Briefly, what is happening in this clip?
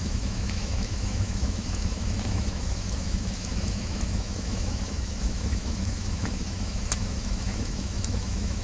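Wood fire burning in a brick fire pit, crackling steadily with a few sharp pops.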